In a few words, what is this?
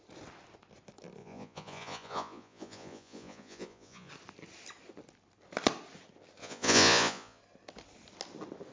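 packing tape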